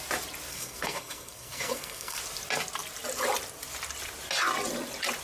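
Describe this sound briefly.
A wooden spatula stirring a thick, simmering stew of sausage and bell peppers in a cast-iron Dutch oven.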